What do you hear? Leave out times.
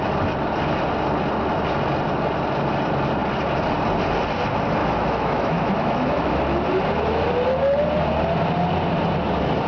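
Scania K93CRB single-deck bus on the move, heard from inside the passenger saloon.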